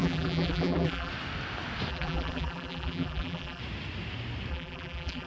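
A short exclaimed word, then a steady low rumble of wind buffeting the phone's microphone.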